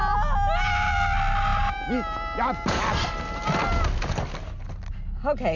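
Two women screaming together in long, held screams, with a crash and breaking noise about two and a half seconds in as the car hits a newsstand.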